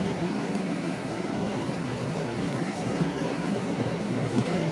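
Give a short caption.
Toronto subway train on the Yonge-University line, a TTC Toronto Rocket, running steadily on open track, heard from inside the car: a steady rumble of wheels on rail with a few faint clicks.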